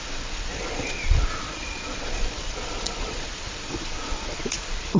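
Climbing gear rustling and clicking as a climber moves up the rock: a few sharp metallic clicks of carabiners and quickdraws, with a soft thump about a second in.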